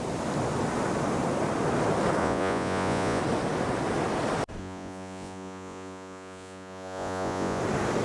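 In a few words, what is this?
ocean waves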